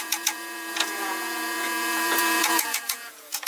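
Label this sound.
machine hum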